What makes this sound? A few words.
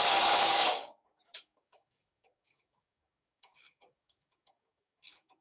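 ratchet wrench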